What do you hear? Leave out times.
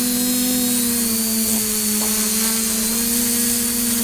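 The TBS Discovery quadcopter's brushless motors and propellers buzz steadily, heard from its onboard camera.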